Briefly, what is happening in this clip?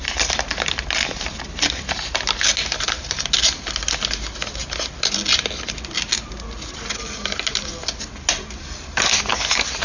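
Thin paper from a KFC french-fries bag crinkling and crackling as it is handled, flattened and creased by hand.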